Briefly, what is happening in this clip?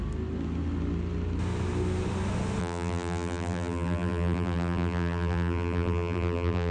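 Bass boat's outboard motor running steadily at speed.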